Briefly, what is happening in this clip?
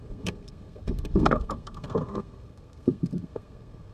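Clicks and rattles of fishing gear and lure being handled as a hook is worked out of a bass's mouth.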